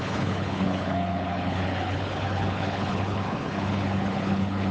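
Kubota DC-70G combine harvester running steadily as it harvests rice in soft, muddy ground: a continuous engine drone with a low, even hum.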